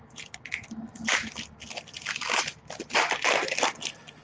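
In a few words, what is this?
plastic sleeve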